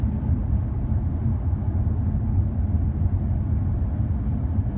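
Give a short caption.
Lamborghini Huracán's V10 engine and tyre noise heard from inside the cabin while cruising: a steady low rumble with no hard revving.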